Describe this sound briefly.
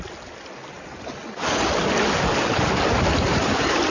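Fast-flowing water rushing and splashing around a camera held at the water's surface.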